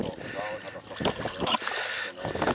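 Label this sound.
water splash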